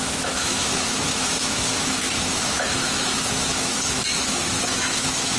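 A knife slicing through a seared porterhouse steak on a wooden cutting board: a few soft scrapes and light taps against the board, over a steady background hiss and low hum.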